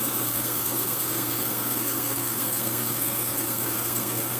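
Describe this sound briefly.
Bathroom sink tap running steadily.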